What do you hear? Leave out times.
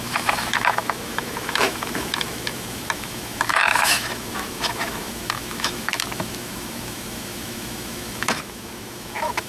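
Handling noise: scattered light clicks and taps.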